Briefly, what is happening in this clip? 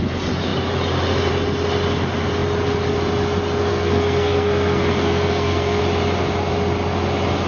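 Tour boat's engine running steadily, a constant drone of unchanging pitch, heard from on board.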